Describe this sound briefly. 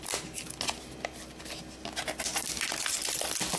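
Clear plastic shrink-wrap being torn and peeled off a small cardboard filter box.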